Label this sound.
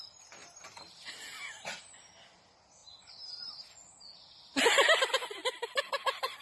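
dog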